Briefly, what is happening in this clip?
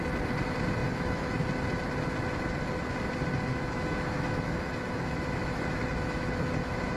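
Onboard sound of a small RC plane's brushless electric motor and propeller running at steady cruise throttle: a steady whine holding one pitch, under wind rush on the microphone.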